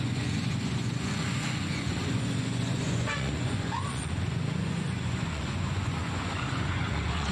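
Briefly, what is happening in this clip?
Mixed road traffic of motorcycles, cars and diesel trucks running and passing in a steady engine rumble.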